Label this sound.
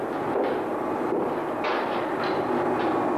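machine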